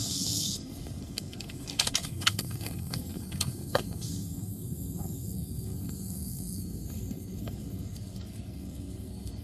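Sharp clicks and knocks of camping gear being handled, clustered between about one and a half and three and a half seconds in, over a steady low outdoor rumble. A high hiss stops abruptly about half a second in, and faint high insect chirring runs through the second half.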